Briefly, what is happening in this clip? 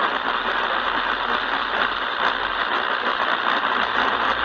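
Steady static hiss from an Eton portable radio's small speaker, with no clear voice coming through.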